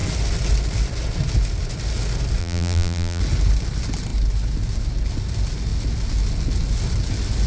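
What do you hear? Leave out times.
Heavy rain hitting a car's roof and windshield, heard from inside the moving car, over a steady low road rumble.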